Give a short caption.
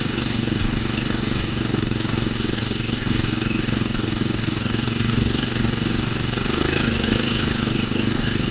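ATV engine running steadily as the quad rides along a dirt trail, its note rising and falling a few times with the throttle, with an occasional knock from the bumpy ground.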